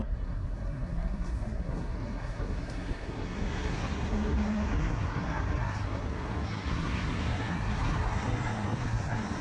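Steady road traffic noise, a continuous wash of vehicles and tyres.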